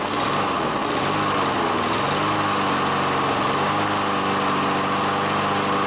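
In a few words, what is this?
lawn mower engine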